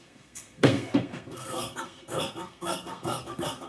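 Large tailoring scissors cutting through folded fabric: a loud knock about a second in, then a run of short snips, about two or three a second.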